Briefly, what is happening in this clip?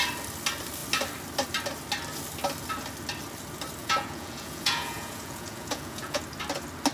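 Chopped garlic sizzling steadily in hot oil in a stainless steel stockpot. A metal spoon stirring it scrapes and clinks against the pot.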